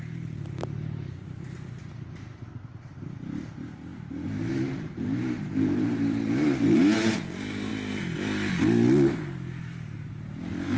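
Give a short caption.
Dirt bike engine revving up and dropping back over and over as it is ridden hard around a dirt track, with the pitch climbing and falling through the gears.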